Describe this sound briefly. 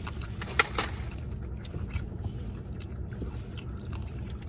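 Close-up chewing and crunching on a fried spring roll, with scattered clicks and rustles from a plastic takeout container, over a steady low rumble from the car.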